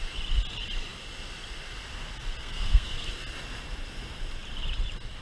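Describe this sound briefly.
Spinning reel cranked steadily by hand, heard through a rod-mounted camera against wind and surf.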